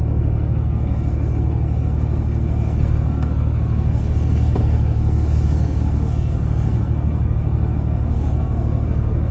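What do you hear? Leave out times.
Steady low mechanical hum that does not change, with a few faint clicks.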